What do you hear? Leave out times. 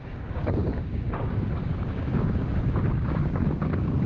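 Wind buffeting the microphone of a camera on a moving road bike, a loud low rush with many short knocks from bumps in the asphalt.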